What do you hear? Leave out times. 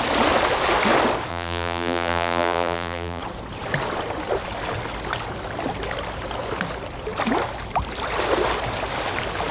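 Small lake waves lapping against the shore.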